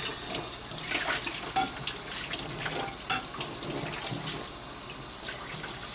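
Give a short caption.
Water running from a kitchen tap into a sink while dishes are washed, with small clicks of handling throughout.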